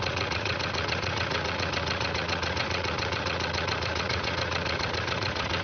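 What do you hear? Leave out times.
Wilesco D32 live-steam model engine running steadily under steam, its cylinders and linkages making a rapid, even mechanical clatter.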